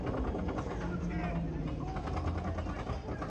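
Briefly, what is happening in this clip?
Roller coaster train running along its track: a steady low rumble with wind on the microphone, mixed with riders' indistinct voices.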